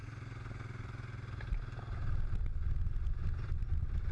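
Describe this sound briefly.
ATV engine running as it drives along a dirt trail.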